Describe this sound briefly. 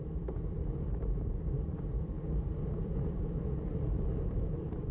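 Steady low rumble of wind and road noise from a road bike ridden at time-trial speed, buffeting the camera's microphone.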